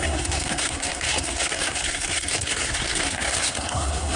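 Plastic sachet wrapper crinkling and rustling in rapid crackles as it is squeezed and emptied into a cup. The crinkling stops near the end, leaving a steady low rumble underneath.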